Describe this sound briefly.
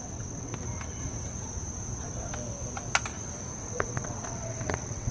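Steady high-pitched buzz of insects.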